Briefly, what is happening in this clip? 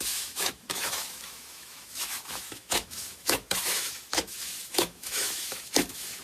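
Thick slime squeezed and poked by hand, giving a dense run of sticky pops and crackles as air pockets burst.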